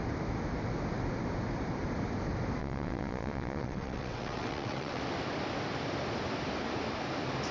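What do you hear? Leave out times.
Steady rush of fast-flowing water in a concrete irrigation channel.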